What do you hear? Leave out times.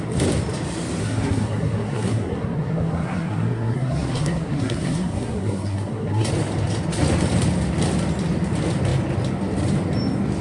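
Trolleybus heard from inside the passenger cabin, pulling away from a stop.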